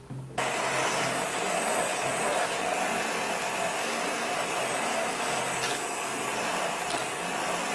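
Hand-held immersion (stick) blender switched on under half a second in and running steadily, whisking eggs and milk in a plastic jug.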